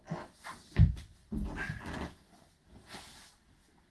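A judoka's body rolling over a wooden floor: soft knocks and one heavy thud about a second in, then an effortful breath as he comes up to sitting.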